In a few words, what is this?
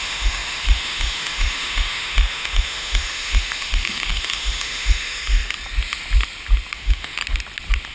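footsteps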